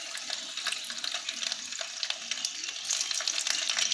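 Paneer cubes sizzling and crackling in hot oil in a kadai, the sizzle growing louder about three seconds in.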